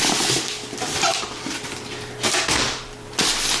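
Cardboard shipping box being lifted off a foam-packed computer case: irregular cardboard scraping and rustling, with a louder rustle about two and a half seconds in and a short knock shortly after.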